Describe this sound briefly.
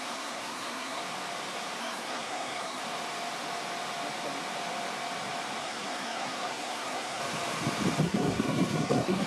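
Cooling fans of rack-mounted network equipment, including a router, running with a steady rushing whoosh and a few faint steady whining tones.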